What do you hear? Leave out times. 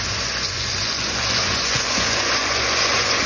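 Seasoned ground beef sizzling in a metal pot while a metal spoon stirs it, scraping and clinking against the pot.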